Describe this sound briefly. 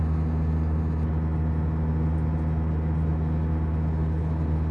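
Airbus A320 cabin noise in cruise from a window seat beside the engine: a steady low drone with several constant hum tones under an even rushing noise, unchanging throughout.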